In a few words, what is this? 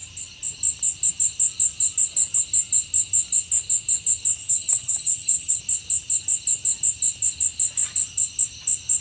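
insect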